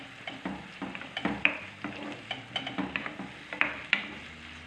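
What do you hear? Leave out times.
Chopped tomato frying in a granite-coated frying pan with softened peppers and onion, stirred with a spatula: repeated scraping strokes against the pan over a steady sizzle.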